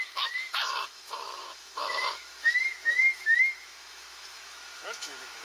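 A person whistling short rising chirps in quick pairs and runs, while standard poodle puppies yip and bark in short bursts during the first couple of seconds.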